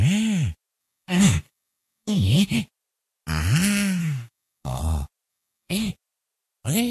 Small Smurf Noises
You roamed a forest and suddenly meet a little man who likes to make random noises. A classic, right?
little, pitch, rpg, small, smurf, voice